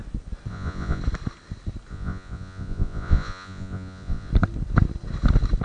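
Skis running through soft snow downhill, with wind buffeting the camera microphone: a low rumble broken by irregular thumps and knocks.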